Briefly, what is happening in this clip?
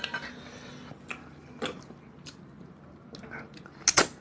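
Scattered clinks and scrapes of fingers working rice on stainless-steel plates while eating by hand.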